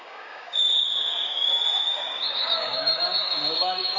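A long, shrill signal tone sounds about a second in and steps slightly higher partway through, over the voices of the crowd; it signals the end of play as the clock runs out for halftime.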